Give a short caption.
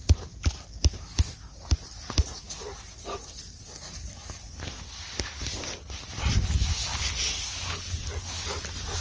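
Golden retriever panting and moving about on grass.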